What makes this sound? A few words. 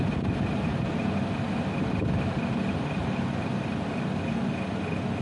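background hum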